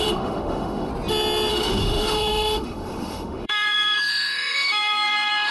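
A car horn held over road noise, sounding until about a third of a second in and again for about a second and a half from just after one second. Near the end a German ambulance's two-tone siren starts abruptly, switching between a high and a low note about every three-quarters of a second.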